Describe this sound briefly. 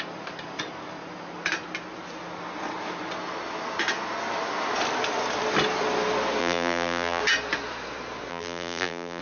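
Steel tyre levers clinking and scraping against a steel car wheel rim while the tyre bead is levered over the rim.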